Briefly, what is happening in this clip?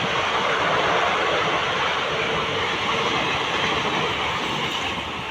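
Indian Railways passenger coaches running past at speed.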